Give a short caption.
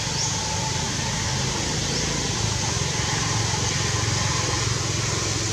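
Steady low outdoor rumble.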